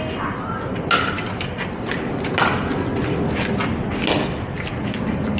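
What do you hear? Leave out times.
Pickleball rally.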